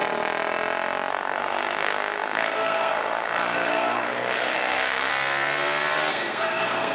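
A motor engine running close by, its pitch wavering up and down, until it drops away a second or so before the end.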